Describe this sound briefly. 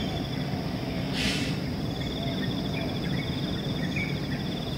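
Evening insect chorus.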